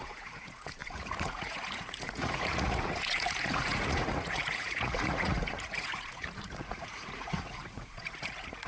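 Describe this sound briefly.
Water splashing and sloshing as a small boat is paddled away from the bank, picking up speed, with wind rumbling on the microphone.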